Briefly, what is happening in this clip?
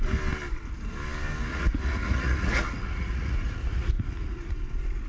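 Dirt bike engine revving up and down again and again as the bike is ridden hard along a tight trail, with a few sharp knocks and clatter along the way.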